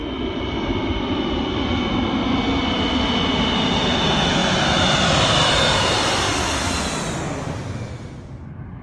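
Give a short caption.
A twin-engine widebody jet airliner passing low overhead on approach.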